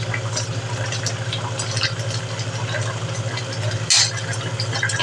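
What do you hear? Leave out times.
A ladle clinking and scraping against the sides of an aluminium wok while stirring a coconut-milk stew: a handful of sharp, separate clinks.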